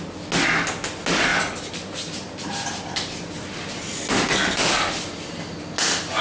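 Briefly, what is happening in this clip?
Boxing gloves punching a hanging heavy bag in quick combinations of two to four blows, with short pauses between them.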